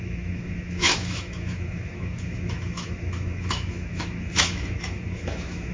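A folded tripod light stand being handled, making a few light clicks and a brief rustle; a sharp click about four and a half seconds in is the loudest. A low steady hum runs underneath.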